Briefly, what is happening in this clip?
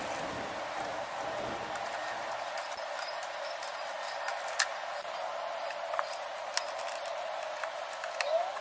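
Light clicks and taps of a hand tool and plastic clips on a Vespa scooter's headset, scattered over a steady hiss.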